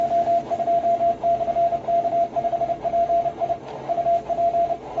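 Morse code (CW) from the Curacao DX station PJ2/K5PI, received on 21.020 MHz through a Yaesu FTDX101MP transceiver's speaker. It is a single tone of about 700 Hz keyed on and off in dots and dashes over faint band hiss.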